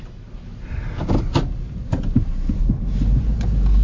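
Low, steady rumble of a vehicle heard from inside the cab, with about half a dozen sharp clicks and knocks scattered through the middle.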